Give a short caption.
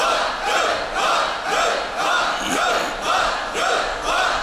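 Group of men chanting in unison in Sikh kirtan simran.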